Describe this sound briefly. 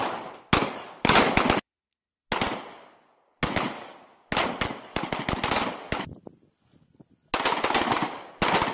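Several M18 9mm pistols firing at once from a firing line.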